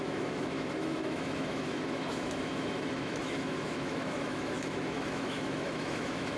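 Steady running noise inside a diesel railcar (KiHa 40/41 type) travelling on the Bantan Line: engine drone and wheels on the rails. There are a couple of faint clicks around the middle.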